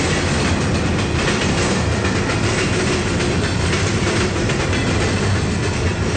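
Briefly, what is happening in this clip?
A train of empty rock hopper cars rolling past close by: a steady rumble of steel wheels on rail, with a constant clatter of wheels striking the rail joints and diamond crossings.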